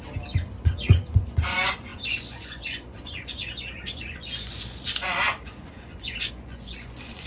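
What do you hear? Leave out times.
Birds chirping and calling on and off.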